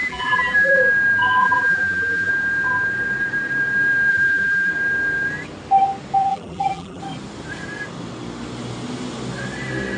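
A high, steady whistle-like tone held for about five and a half seconds. A few short, lower notes follow, and the tone comes back near the end.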